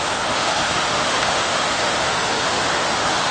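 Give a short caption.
Water rushing steadily over rocks in a small stream or cascade, an even, unbroken hiss.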